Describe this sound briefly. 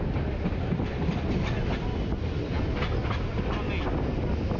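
Electric multiple-unit suburban train running at speed, heard from its open doorway: a steady, loud rumble of wheels on rails.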